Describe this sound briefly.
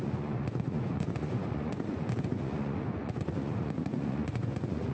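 Fireworks barrage: a dense, unbroken run of overlapping bangs and crackling, loud and continuous without any pause.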